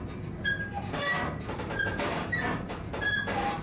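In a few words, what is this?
exercise machine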